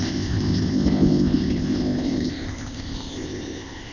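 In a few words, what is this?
water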